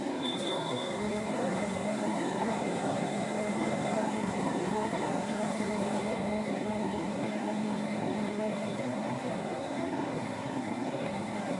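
Technogym Run XT treadmill running unloaded: a steady whirring drone of the motor, belt and rollers with a faint low hum in it, and no footfalls.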